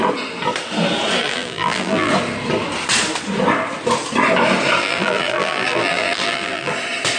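Domestic pigs grunting over and over in short, irregular grunts, with a few sharp knocks.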